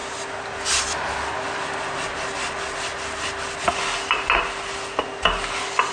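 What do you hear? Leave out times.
Wooden rolling pin rolling out shortcrust dough on a floured wooden pastry board: a soft rubbing.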